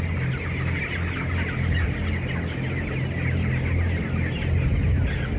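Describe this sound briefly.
A large flock of 22-day-old broiler chickens chirping and clucking all at once in a constant overlapping chatter, over a steady low hum.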